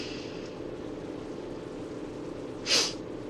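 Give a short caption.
A person's breathing, quiet and close to the microphone.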